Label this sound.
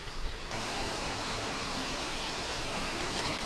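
gas stove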